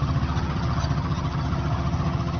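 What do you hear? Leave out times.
Farm tractor's diesel engine running steadily under load while pulling a tillage implement across a field, heard from the driver's seat close to the vertical exhaust.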